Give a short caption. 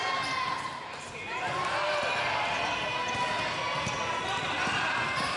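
A basketball being dribbled and bouncing on a sports hall floor, with indistinct voices and shouts echoing through the large hall.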